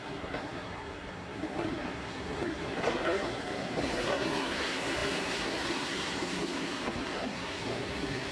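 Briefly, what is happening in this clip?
Fukui Railway 200 series electric railcar running along street track.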